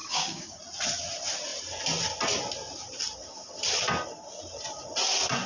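A long stirring rod scraping and knocking through corundum grit and lac in a large iron kadhai, in repeated strokes roughly once a second, the loudest about two-thirds of the way through. The mix is being worked continuously as it stiffens.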